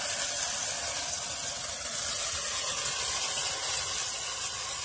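Steady sizzling hiss from toasted rice and asparagus cooking in a hot stainless steel pot as vegetable broth goes in: the risotto starting to absorb its first broth.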